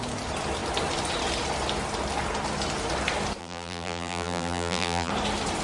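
Steady downpour of rain, heard from under a porch, with a brief dip in level about three and a half seconds in.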